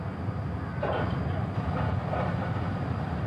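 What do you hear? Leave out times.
Steady low rumble of a large passenger ship's engines running at the berth as it gets ready to leave.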